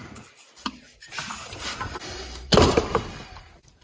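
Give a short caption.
Hands working in an engine bay: scattered clicks, small knocks and rustling of spark plug wires and their boots being handled and pushed into place.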